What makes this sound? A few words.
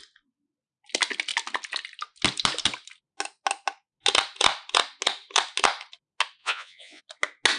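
slime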